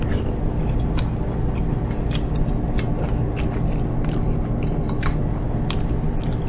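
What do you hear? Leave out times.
Close-miked eating of king crab legs: chewing, with scattered sharp clicks and cracks as the crab leg shells are snapped open by hand.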